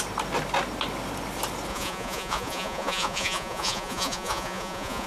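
Small screwdriver turning a screw out of a metal earthing tag inside a plastic speaker base: a run of light, irregular clicks and ticks.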